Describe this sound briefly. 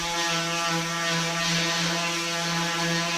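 Electric mouse detail sander running steadily on the wooden rocking chair, a constant hum that holds one pitch.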